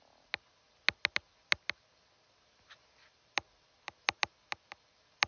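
Stylus tip tapping and clicking against a tablet's glass screen while drawing arrows: about a dozen sharp ticks in irregular clusters.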